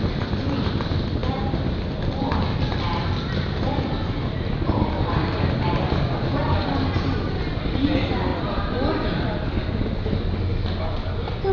Taitung Station, Taiwan - In the station
Walking In the station